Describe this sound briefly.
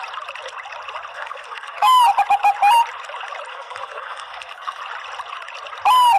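Bangkok perkutut (zebra dove) cooing.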